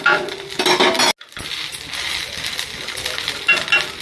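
Steel spatula scraping and clinking against a dosa tawa while a rava roast fries, with a steady sizzle underneath. The clinks come in a cluster in the first second or so and twice more near the end, and the sound cuts out for a moment just over a second in.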